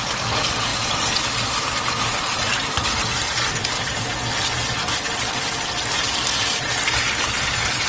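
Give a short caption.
Kitchen tap running steadily into a stainless steel sink, splashing over grape leaves being rinsed by hand in a plastic colander. A few light knocks.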